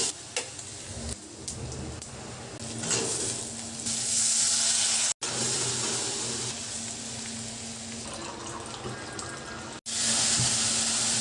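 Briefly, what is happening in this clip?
Home kitchen cooking sounds: a run of short knocks and clatters of utensils and containers.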